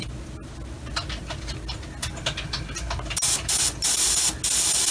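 Airbrush spraying primer onto test paper at about 18 psi: a hiss of air and paint that starts about three seconds in, first in two short bursts, then in longer sprays.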